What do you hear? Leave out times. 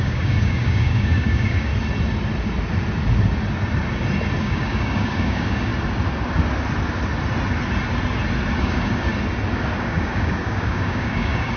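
Passenger train of intercity coaches hauled by a DSB Siemens Vectron electric locomotive passing close by. The wheels and bogies make a steady, loud rolling rumble on the rails as the coaches go past.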